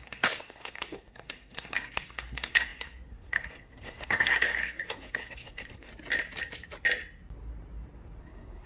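A plastic snack packet of mixed nuts crinkling as it is opened, then nuts and raisins pouring out and clattering onto an enamelware plate in a quick run of sharp clicks, which stops about three-quarters of the way in.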